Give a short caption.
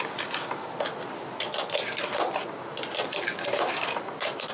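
UPLULA magazine loader working 9mm cartridges into a Smith & Wesson M&P9 magazine: irregular runs of sharp clicks and snaps as the loader is squeezed and pushed down and each round is pressed in, with two short pauses.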